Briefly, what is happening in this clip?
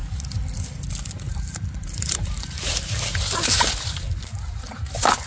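Sugarcane stalks being bundled by hand with plastic string: soft rustling and small clicks of cane and string.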